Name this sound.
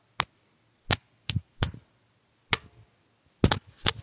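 handling noise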